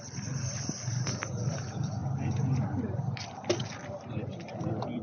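Indistinct talking of bystanders standing nearby, with a single sharp click about three and a half seconds in.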